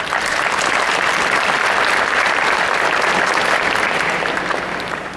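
An audience applauding. The clapping starts at once, builds, then tapers away over about five seconds.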